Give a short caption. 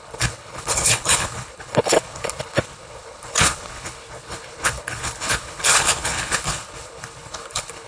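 Hands handling and working at a power bank's case and blue plastic end cap to pry it apart: irregular faint clicks, taps and scrapes.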